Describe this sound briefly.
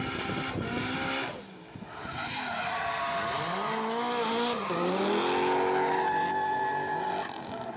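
Two drift cars, one a Nissan 200SX, sliding in tandem with engines revving hard and falling back again and again, with tyre squeal and skidding.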